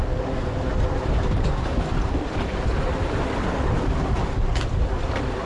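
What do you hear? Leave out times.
Wind buffeting the microphone on an open boat deck at sea, over the wash of waves, with a faint steady hum from the boat.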